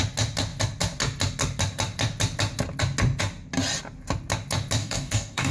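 A whisk beating cooked jute leaves in a cooking pot, striking rapidly about six times a second, breaking off briefly about two-thirds of the way through, then going again. The leaves are being whisked down into a smooth palava sauce.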